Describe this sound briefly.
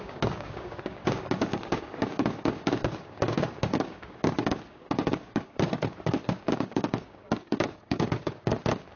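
Daytime fireworks.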